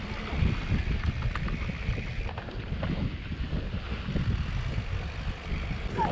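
Mountain bike riding fast down a dry dirt trail: tyres rumbling and the bike knocking over bumps, with wind blowing on the microphone.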